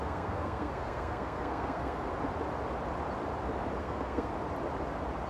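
Steady outdoor night ambience: an even hiss over a low rumble, with no distinct events.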